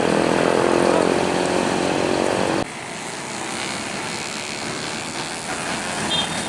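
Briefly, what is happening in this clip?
Mercedes-Benz OH bus engine running as the coach pulls away, its pitch rising slowly as it gathers speed.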